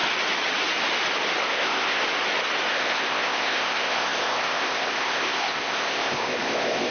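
Waterfall water rushing and splashing over rock terraces close to the microphone: a steady, loud, even rush of water.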